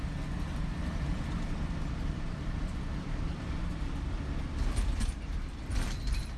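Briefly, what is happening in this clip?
Bus engine running under way with tyre and road noise, heard from inside the cabin.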